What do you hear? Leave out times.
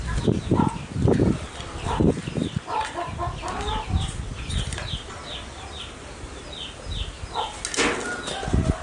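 Soft thumps and knocks as a baby macaque tips and handles a plate of food on artificial turf.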